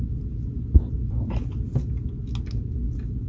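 Hands handling a small plastic action figure: faint rustles and small clicks, with one sharper click about a second in, over a steady low hum.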